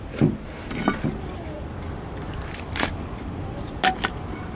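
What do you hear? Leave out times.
Scattered sharp knocks and clicks of objects being handled, about a dozen at uneven spacing.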